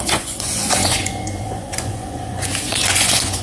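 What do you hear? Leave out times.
A paper instruction leaflet being handled and unfolded, with irregular rustling and a string of sharp paper crackles.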